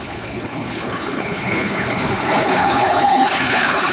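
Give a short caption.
An RRX Siemens Desiro HC (class 462) double-deck electric multiple unit running past, its wheels and running gear rumbling on the rails. Electric traction motors whine in several tones that sink slowly in pitch.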